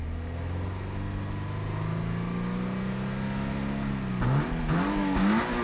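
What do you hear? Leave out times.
A 2023 Toyota GR86's 2.4-litre flat-four engine accelerating hard: the engine note climbs in about five rising sweeps, each dropping off sharply at a gear change.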